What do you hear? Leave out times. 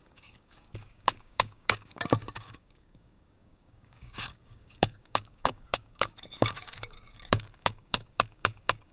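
Wood being split into kindling by hand.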